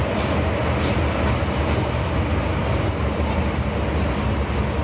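MTR Island Line M-train running through the tunnel, heard from inside the car by the doors: a loud, steady rumble of wheels and traction equipment, with a few faint ticks.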